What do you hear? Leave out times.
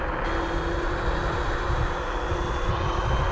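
Bluetran Lightning 72V electric scooter under way: a steady electric motor whine with a slowly shifting pitch over heavy wind rumble on the microphone.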